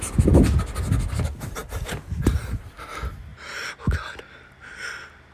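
Low thumps and rubbing of the phone being handled and lowered toward the floor, then soft breathy panting puffs about once a second.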